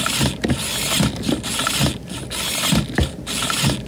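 Small LEGO electric motor running the car's plastic gears, a whirring hiss broken by repeated short clicks at uneven intervals.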